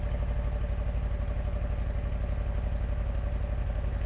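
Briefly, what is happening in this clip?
Harley-Davidson Low Rider ST's Milwaukee-Eight 117 V-twin on its stock exhaust, just started and idling.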